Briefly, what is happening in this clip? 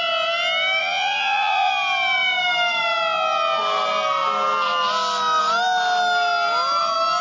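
Sirens of several fire engines sounding at once, their wails overlapping and rising and falling, some winding slowly down in long falling tones.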